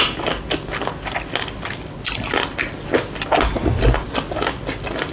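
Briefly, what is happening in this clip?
Close-miked chewing of crunchy shredded green papaya salad.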